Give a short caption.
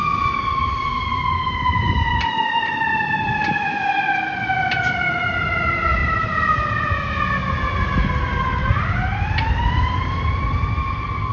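Fire engine siren wailing, with a low rumble underneath.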